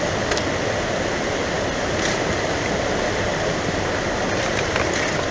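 Aluminum foil being pulled open and handled, a few brief crinkles over a steady rushing background noise.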